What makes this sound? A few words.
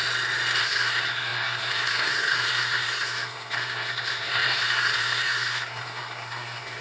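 wood lathe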